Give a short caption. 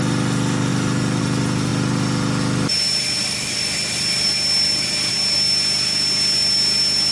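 A steady, low mechanical hum, like a motor running, that starts and stops abruptly at shot changes.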